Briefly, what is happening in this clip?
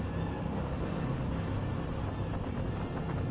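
Jet boat ride boat speeding through water: rushing water and wake spray under heavy wind buffeting on the action camera's microphone.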